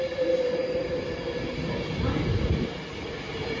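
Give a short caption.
Class 390 Pendolino electric train running slowly past at the platform as it arrives.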